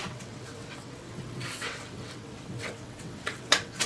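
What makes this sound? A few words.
padded envelope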